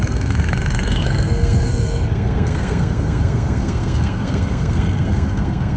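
Steady city street noise, mostly a low rumble of passing traffic.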